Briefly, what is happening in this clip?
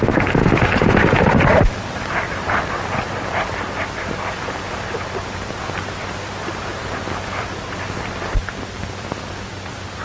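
Horses galloping: rapid hoofbeats pounding on the ground. They are dense early on, ease off.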